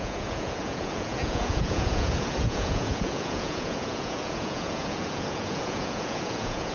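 Steady rush of surf breaking on the beach mixed with wind buffeting the microphone, gusting harder a couple of seconds in.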